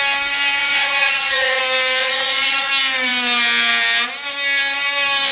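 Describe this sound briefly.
Handheld oscillating multi-tool (a molding end cutter) running as its flat blade cuts a straight vertical notch through a baseboard down to the floor.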